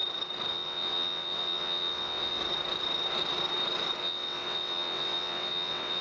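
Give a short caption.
Kearney & Trecker 3H horizontal milling machine running, its gear cutter cutting the teeth of a cast iron spur gear blank.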